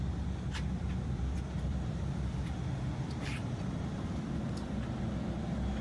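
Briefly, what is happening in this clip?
Isuzu Gala coach's diesel engine idling, a steady low hum heard from inside the passenger cabin, with a few sharp clicks and knocks along the way.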